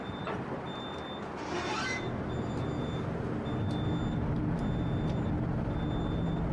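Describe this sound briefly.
Otis hydraulic elevator in a parking garage arriving and opening its doors.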